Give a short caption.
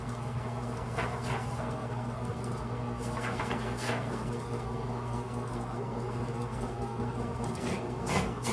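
1972 Smith Corona Coronet Automatic 12 electric typewriter: its motor hums steadily, with a few scattered clicks.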